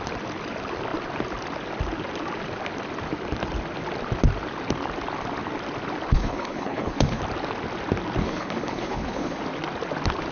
neoscenes: changing the course of nature